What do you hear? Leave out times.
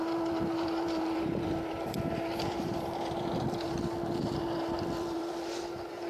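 Corn silage harvester running in the distance, a steady high drone that holds one pitch.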